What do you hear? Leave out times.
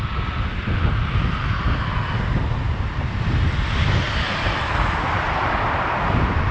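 Wind buffeting the microphone of a moving bicycle.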